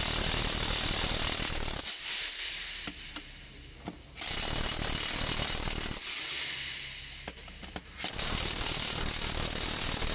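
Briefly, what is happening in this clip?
Makita TW001G 40V max XGT cordless impact wrench hammering on tractor wheel lug nuts.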